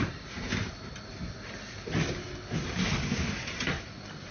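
A baking dish being slid into an oven and set on the metal racks: scraping slides and several knocks, the sharpest a little before the end.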